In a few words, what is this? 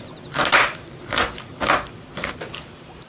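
spatula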